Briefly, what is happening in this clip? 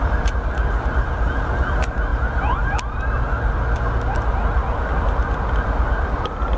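Freight train rolling through the yard with a steady rumble.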